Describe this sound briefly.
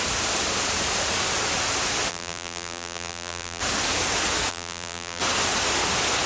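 Waterfall, a steady rush of falling water.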